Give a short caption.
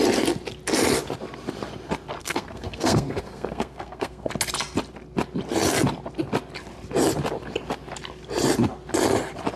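A man slurping spicy ramen noodles in a long series of short, loud slurps, chewing in between.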